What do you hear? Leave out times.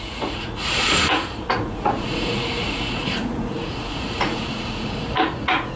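A 1936 Lister 6/1 CS single-cylinder diesel engine winding down to a stop.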